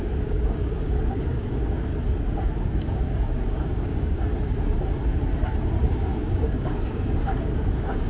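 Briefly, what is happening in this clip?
Airport moving walkway running: a steady low rumble with no change in pace.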